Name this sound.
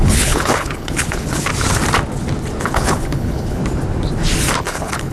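paper rustling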